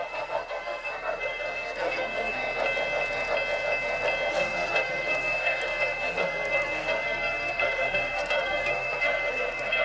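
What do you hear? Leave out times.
Model N&W J-class 4-8-4 steam locomotive's onboard sound system: rapid steam chuffing while it runs, two brief squealing glides as it slows.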